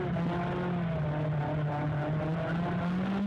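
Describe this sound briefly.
Car engine held at high revs while the driven tyres spin and screech through donuts.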